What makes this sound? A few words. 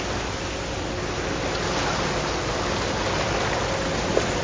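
waves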